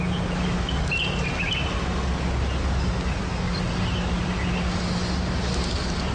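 Steady low mechanical hum from distant machinery or an idling engine, with a few short bird chirps about a second in.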